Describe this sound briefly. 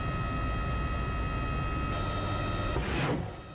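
Helicopter noise heard inside the cockpit of a Marine AH-1Z attack helicopter in flight: a steady, loud rumble of rotor and turbine with several steady whining tones.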